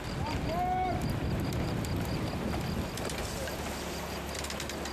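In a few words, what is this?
shouting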